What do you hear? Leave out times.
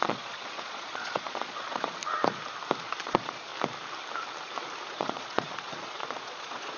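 Rain falling, with many irregular drops striking close by over a steady hiss. Short chirping animal calls sound on and off in the background.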